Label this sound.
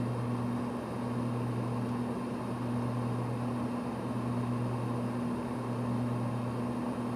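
turboprop aircraft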